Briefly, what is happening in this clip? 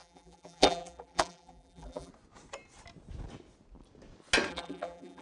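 Table saw's clear plastic blade guard being worked loose and lifted off: a few sharp clanks and clicks.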